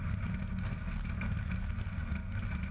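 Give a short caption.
Steady low rumble of a heavy wide trailer rolling along an asphalt road: tyre and road noise heard from right beside the trailer's wheels.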